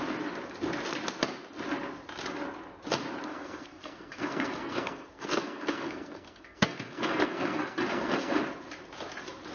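Box cutter slicing the packing tape on a cardboard box, then the cardboard flaps scraping and rustling as they are pulled open, with several sharp knocks, the loudest about seven seconds in.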